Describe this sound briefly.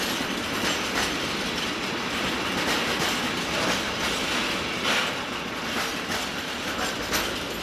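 A freight train of tank wagons hauled by a DB class 265 Voith Gravita diesel-hydraulic locomotive passing close by. The locomotive comes first.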